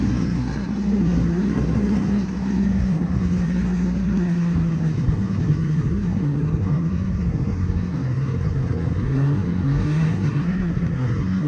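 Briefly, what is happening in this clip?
Yamaha Bravo BR250 snowmobile's single-cylinder two-stroke engine running under way, its pitch dipping and rising a few times with the throttle.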